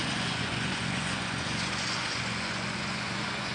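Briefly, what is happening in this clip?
Ride-on power trowel's engine running steadily at a constant pitch while its rotating blades float and smooth a fresh concrete slab.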